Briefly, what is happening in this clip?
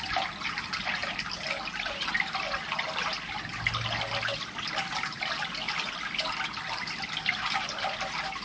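Water draining steadily into a culvert that has just been cleared of a beaver blockage, running with a fine, even flicker.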